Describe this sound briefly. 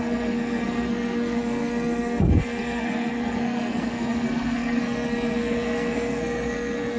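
Roborock S5 robot vacuum running in its quiet suction mode.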